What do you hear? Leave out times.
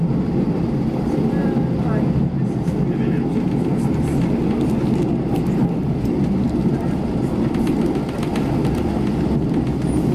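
Small diesel railcar running, heard from inside the passenger compartment: a steady low engine drone with the rumble of the wheels on the track and occasional short clicks.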